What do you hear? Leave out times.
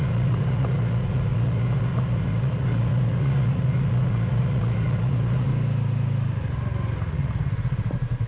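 Yamaha YZF-R3's parallel-twin engine running steadily under way, over a constant noise of wind and tyres on loose gravel.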